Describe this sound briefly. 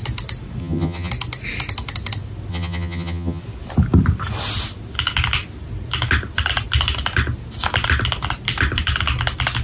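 Custom Tofu65 mechanical keyboard being typed on: an acrylic case, an aluminium plate and lubed Gateron Milky Yellow switches give clacky keystrokes.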